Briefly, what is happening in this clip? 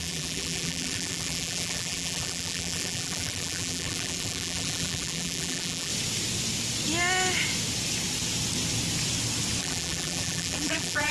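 Steady outdoor background hiss with a faint low hum underneath.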